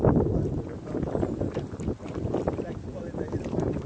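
Wind buffeting a phone's microphone out on open water: an uneven, rumbling noise, loudest in the first second.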